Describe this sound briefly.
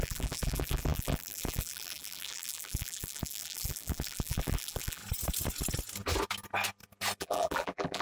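Electric arc welding on a steel roller clamped in a vise: a steady, dense crackle and spatter of the arc over a faint hum.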